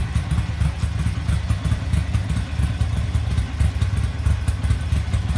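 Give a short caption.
The air-cooled 864 cc bevel-drive 90° V-twin of a 1979 Ducati 900 Mike Hailwood Replica idling steadily, with no revs.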